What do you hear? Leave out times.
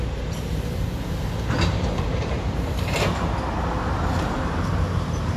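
Tracked excavators' diesel engines running at a demolition site, rising and falling with load as they dig, with occasional clanks and rattles of broken brick and concrete.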